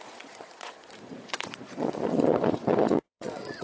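Indistinct voices, loudest in the second half, with a few sharp clicks before them; the sound drops out for a moment near the end.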